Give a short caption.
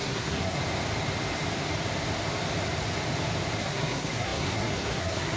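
Boat engine running steadily under way, a constant low hum over the rushing noise of water churned up in the wake.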